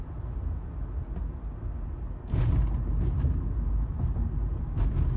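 Steady low rumbling background noise with no speech, growing louder and hissier about two and a half seconds in.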